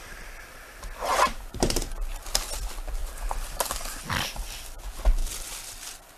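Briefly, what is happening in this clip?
A cardboard trading-card box being handled and opened by hand: irregular rustling, crinkling and tearing of the wrapping and cardboard, foil card packs being pulled out and handled, and a few knocks as things are set down.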